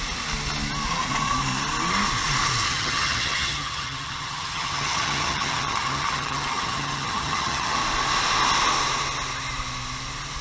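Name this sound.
ocean waves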